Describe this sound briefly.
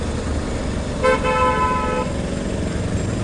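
Motorcycle engine running with road noise while riding in traffic. Two vehicle horn toots sound over it.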